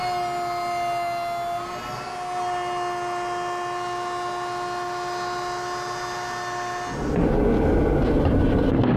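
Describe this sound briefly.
Table-mounted router with a 3/8-inch bearing-guided rabbeting bit running with a steady high whine while a board is fed along the bit, its pitch dipping slightly at times under the cut.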